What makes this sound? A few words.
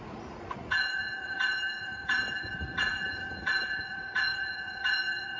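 locomotive bell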